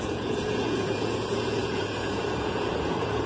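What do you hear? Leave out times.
Passenger coaches rolling past close by, with a steady rumble and clatter of wheels on the rails.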